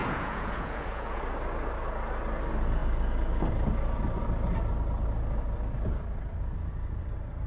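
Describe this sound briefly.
Volvo truck's diesel engine idling steadily close by.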